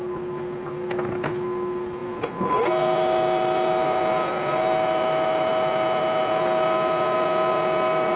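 A vertical lathe spinning a Nylatron tube while boring it: a steady machine hum of several steady tones that comes in about a third of the way in, with a thin high whine for a couple of seconds near the end. Before it, a quieter shop with a faint steady tone and two light clicks.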